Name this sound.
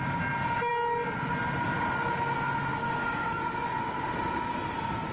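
train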